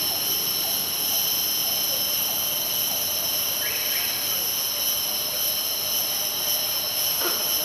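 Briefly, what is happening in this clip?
Rainforest insect chorus: several insects each holding a steady high buzzing tone at its own pitch.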